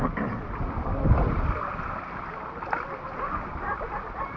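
Shallow seawater lapping and sloshing around a camera held half in the water, with wind buffeting the microphone. A louder low bump comes about one and a half seconds in.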